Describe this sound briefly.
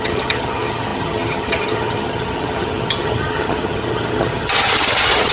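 Small metal bicycle brake parts (the original booster, clamps and bolts) clinking and clattering as they are handled during removal.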